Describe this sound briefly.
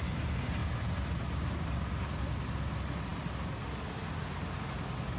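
Steady low rumble of a moving jeepney's engine and road noise, heard from inside its open-sided passenger cabin.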